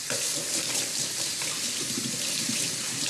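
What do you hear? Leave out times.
Kitchen tap running into a sink while hands are washed.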